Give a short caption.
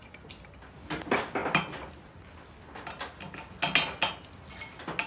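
Light metallic clinks and knocks as a small steel cylinder is handled and fitted into a small bottle-jack press, coming in several short clusters of sharp taps.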